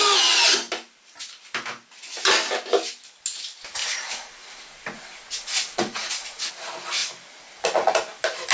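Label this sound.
cordless drill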